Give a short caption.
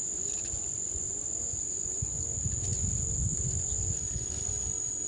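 A steady, high-pitched insect chorus from crickets or cicadas, with a lower call repeating at a regular pace beneath it. An uneven low rumble runs under both.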